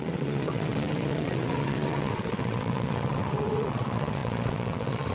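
Honda dirt bike engines idling together, a steady low rapid putter. A short voice sounds briefly about two-thirds of the way through.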